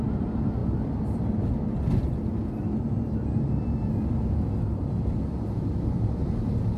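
Steady low rumble of engine and tyre noise heard from inside a moving bus travelling along a road.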